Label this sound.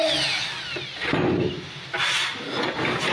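drill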